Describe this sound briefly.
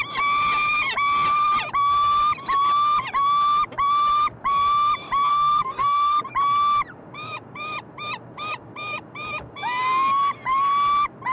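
Peregrine falcons calling at the nest during a feeding.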